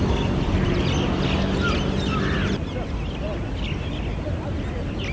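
Crows cawing, with other short bird calls, over a steady low hum that stops about halfway through.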